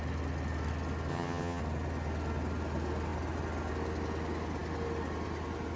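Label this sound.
diesel engine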